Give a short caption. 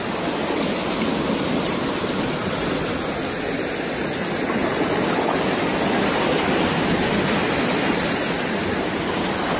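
Small sea waves washing and splashing against shoreline rocks.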